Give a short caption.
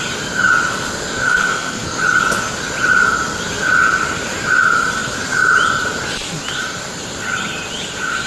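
Tropical forest insect chorus: a steady high-pitched whine with scattered bird chirps.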